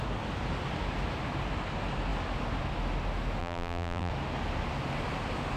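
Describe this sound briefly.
Steady rain and road traffic on wet pavement: a continuous hiss of rain and tyres with a low rumble, and a low engine hum that swells and fades as vehicles pass.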